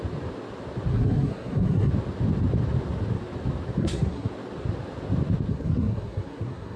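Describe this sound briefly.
Uneven, gusty low rumble of moving air buffeting the microphone.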